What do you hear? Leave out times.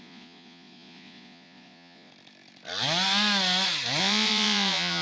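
Two-stroke chainsaw felling a conifer.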